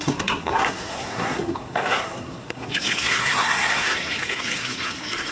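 A few brief handling clatters, then water pouring steadily into a pot for about three seconds.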